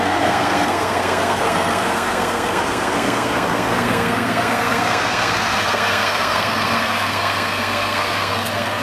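DL47 narrow-gauge diesel locomotive's engine running steadily and loud as it passes close by, pushing its train of carriages out of the station.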